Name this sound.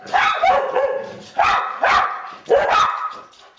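dog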